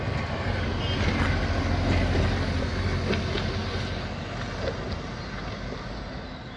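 Articulated city bus driving past and away across a level crossing, its engine and tyres rising to a low hum about two seconds in, then fading as it pulls away.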